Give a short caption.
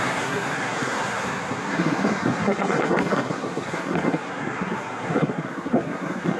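Road traffic passing close by.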